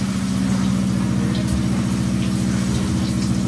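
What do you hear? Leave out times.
Steady low mechanical hum under the faint hiss and crackle of battered potato slices deep-frying in a pot of oil.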